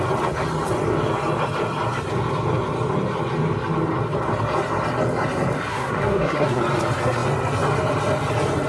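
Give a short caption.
High-pressure drain jetter running steadily, pumping water through a hose to a 1/4-inch jetting nozzle working inside a drain pipe, with a constant engine hum under the rush of water.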